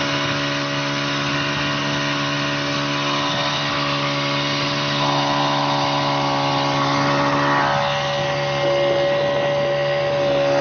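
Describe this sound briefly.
Engine of the towing motorboat running steadily at towing speed, its note shifting slightly a couple of times, over the rush of water and spray.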